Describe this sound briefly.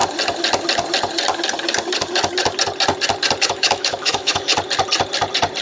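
Domestic sewing machine free-motion quilting.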